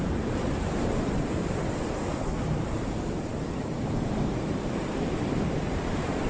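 Sea surf washing against a rocky shore, a steady rushing noise, with wind buffeting the microphone.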